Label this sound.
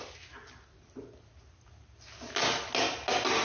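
duct tape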